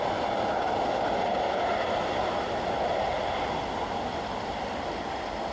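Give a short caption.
Jet engines of an Airbus A321 taxiing.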